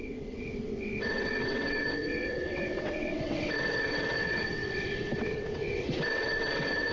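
A telephone ringing three times, each ring about a second long and about two and a half seconds apart.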